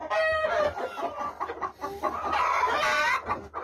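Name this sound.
chicken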